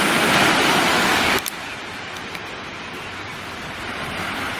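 Small waves breaking and washing up a sandy beach, a steady wash of surf. It is loud at first and drops suddenly to a quieter wash after about a second and a half.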